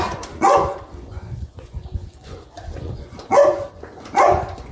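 Boerboel barking in short, separate barks: two in quick succession at the start, then two more about three and a half seconds in.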